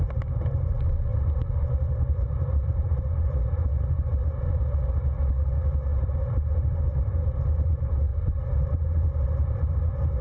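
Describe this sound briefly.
Wind rushing over the microphone of a camera on a road bike's handlebars as it rides, with the tyres rolling underneath.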